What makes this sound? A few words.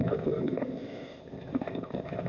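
scuba bubbles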